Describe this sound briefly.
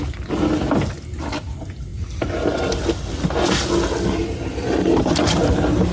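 Fishing net being hauled by hand over the side of a small boat: water splashing and dripping off the mesh, with irregular knocks and scrapes against the hull.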